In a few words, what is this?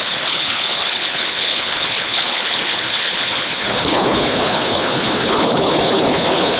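thunderstorm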